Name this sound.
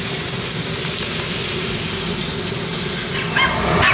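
dog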